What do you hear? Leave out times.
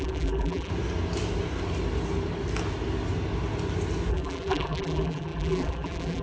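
Steady low background rumble.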